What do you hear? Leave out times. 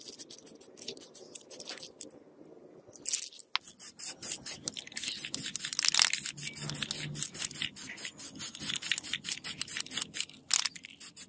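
Aerosol spray-paint can: a run of regular rattling strokes.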